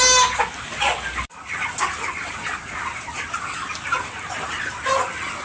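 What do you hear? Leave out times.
A large flock of white broiler chickens in a poultry shed, clucking and calling over one another.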